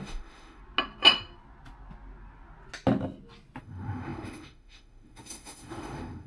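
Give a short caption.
Kitchen clatter of plates and cutlery: plates set down on a countertop and utensils rattled in a drawer, heard as a series of separate knocks and clinks with soft rustling between them.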